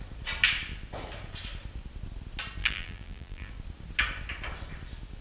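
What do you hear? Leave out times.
Pool balls clicking: a series of sharp clicks at irregular intervals from cue tip on cue ball and ball-on-ball hits.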